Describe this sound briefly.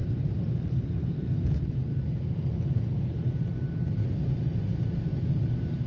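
Steady low cabin noise of a jet airliner in flight: engine and airflow rumble heard from a window seat over the wing.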